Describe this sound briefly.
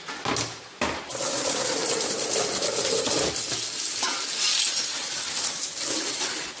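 Pumpkin pieces being washed by hand in a plastic basin of water: water sloshing and splashing.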